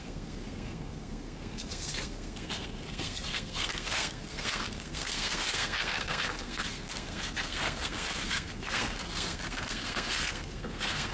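Crinkly plaid fabric sheet rustling in irregular bursts as a cat-teaser wand is dragged across it and poked underneath, starting about one and a half seconds in and dying away near the end.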